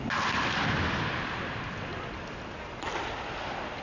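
A sharp crack of a baseball bat hitting a ball, with a dull thump just before it and a long echo under a domed stadium roof, then a fainter second crack about three seconds in.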